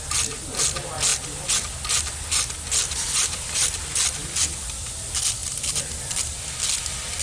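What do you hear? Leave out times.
Ratchet clicking as a size 10 female Torx bit loosens the injector hold-down bracket bolts.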